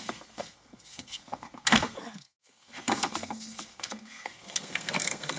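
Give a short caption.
Metal hand tools working on bolts in a car's engine bay: irregular metallic clicks and clinks, with quick runs of ticking in places.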